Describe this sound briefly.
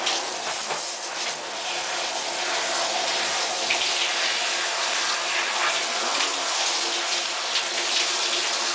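Shower running: a steady hiss of water spray falling on hair and into the shower as it is rinsed.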